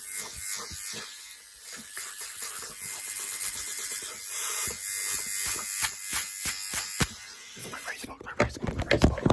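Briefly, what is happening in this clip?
Close-miked ASMR hand sounds: gloved hands rapidly scratching, rubbing and tapping an object against the microphone, making a steady hiss dotted with quick clicks.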